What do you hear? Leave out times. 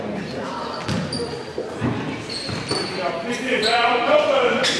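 Live basketball game in a reverberant gym: the ball bouncing on the court, sneakers squeaking sharply now and then, and players and spectators calling out.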